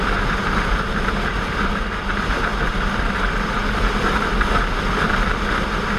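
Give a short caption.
Sport motorcycle engine running at a steady cruise, with wind rushing over the bike-mounted microphone.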